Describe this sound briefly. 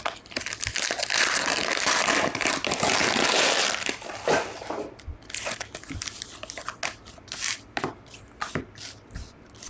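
Foil trading-card pack wrappers (Panini Chronicles soccer packs) being torn open and crinkled, in a run of loud crackling bursts.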